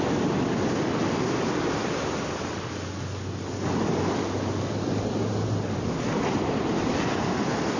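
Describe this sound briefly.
Ocean surf breaking on a sandy beach: waves crash and wash up the shore in repeated surges, the rush rising and falling as each one comes in.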